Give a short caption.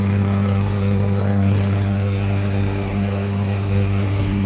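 Two tractor diesel engines, a Farmtrac and a John Deere, running hard under heavy load as they pull against each other in a tractor tug-of-war. The result is a loud, steady, low drone.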